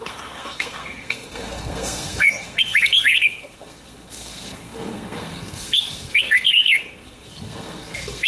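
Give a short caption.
Red-whiskered bulbul singing.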